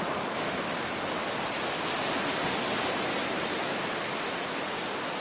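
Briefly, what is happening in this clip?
Surf breaking and washing up a sandy beach.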